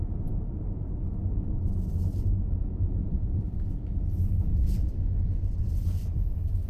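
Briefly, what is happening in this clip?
Car interior road noise while driving: a steady low rumble of engine and tyres heard inside the cabin, with a few brief knocks.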